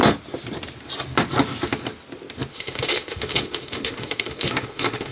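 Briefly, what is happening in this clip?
Plastic Hulk and Abomination action figures handled and knocked together: an uneven run of clicks and clacks.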